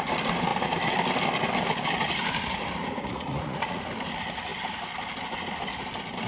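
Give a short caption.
Kids' ride-on truck converted to radio control, driven by a 2150kv brushless electric motor: steady mechanical whirring from the motor and drivetrain with its wheels rolling on asphalt.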